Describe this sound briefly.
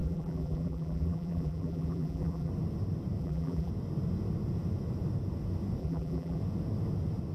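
Boeing 747 cabin noise on final approach: a steady, deep rumble of engines and rushing air that holds even throughout.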